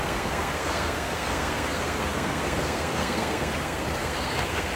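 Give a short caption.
Steady rushing outdoor noise of wind and sea on a rocky shore.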